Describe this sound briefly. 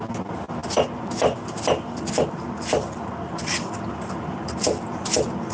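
Cleaver chopping celtuce stem into thin strips on a plastic cutting board.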